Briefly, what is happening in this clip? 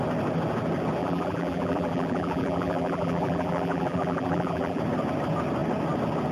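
Bell JetRanger helicopter in steady flight, heard from inside the cabin: the turbine engine and rotors run as a loud, even noise with a few faint steady hum tones under it.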